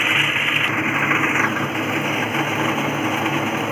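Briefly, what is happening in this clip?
Small electric rice huller running steadily while husking black rice (chak-hao), with the grain pouring from its outlet chute.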